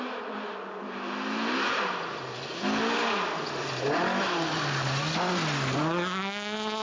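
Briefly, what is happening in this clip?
Rally cars on a gravel stage, one after another: engines revving hard and dropping back with each gear change and lift-off, with tyres scrabbling on loose gravel. Two abrupt cuts switch between cars.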